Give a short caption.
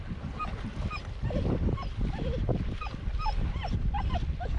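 A dog whimpering and yipping in many short high cries, over a continuous low rumble.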